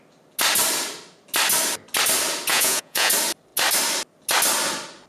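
Pneumatic brad nailer firing 2-inch brad nails into an MDF grid piece: about seven sharp shots in a row, each trailing off briefly, half a second to a second apart.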